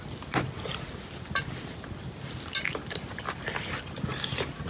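A person chewing a mouthful of cooked toad meat with small crunching and smacking sounds, with one sharp click about half a second in and a few fainter clicks after.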